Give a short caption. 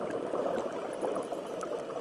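Underwater bubbling and gurgling of a scuba diver's exhaled breath, picked up muffled through a compact camera's underwater housing.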